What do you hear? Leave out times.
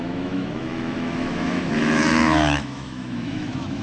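Racing motorcycles lapping a tight circuit, their engines revving up and dropping back with gear changes as they pass one after another.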